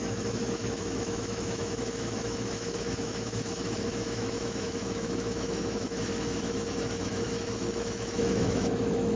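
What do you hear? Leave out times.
Shielded metal arc (stick) welding with a hard-surfacing electrode: a steady, loud crackling hiss of the arc over a constant hum.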